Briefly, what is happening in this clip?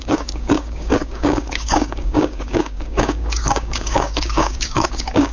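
Chunks of ice being bitten and chewed right at a clip-on microphone: a continuous run of sharp, crackling crunches.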